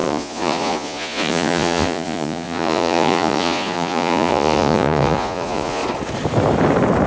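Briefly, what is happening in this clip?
Snowboard edges sliding and scraping over packed snow, with wind rushing over the phone's microphone; the noise swells and fades as the riders carve and gains speed.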